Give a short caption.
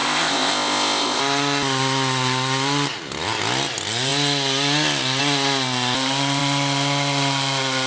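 Husqvarna two-stroke chainsaw running at high revs while carving into a fallen beech log.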